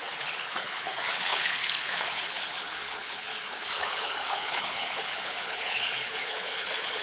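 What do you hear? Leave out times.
Steady vehicle running noise, an even whirring hiss that barely changes in level.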